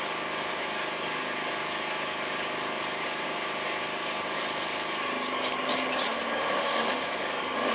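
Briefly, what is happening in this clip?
A small airbrush compressor running with a steady hum.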